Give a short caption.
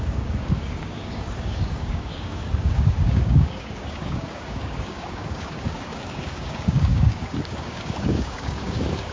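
Outdoor city ambience while walking: a steady background hiss with several deep, low rumbles that come and go.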